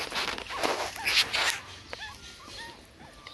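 Water sloshing and splashing as a plastic bowl is rinsed and lifted out of a bucket, followed by several short, high puppy whimpers about one and a half seconds in.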